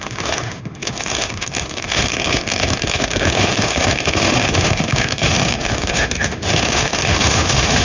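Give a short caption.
Clear plastic packaging crinkling and rustling as hands pull it out of a cardboard mailer box and lift out a sealed plastic pouch.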